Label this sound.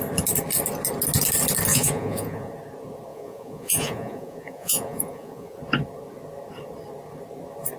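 computer keyboard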